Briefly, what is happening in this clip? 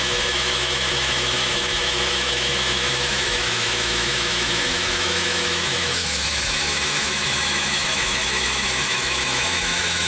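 Homemade belt grinder running steadily, its three-phase electric motor driving the abrasive belt.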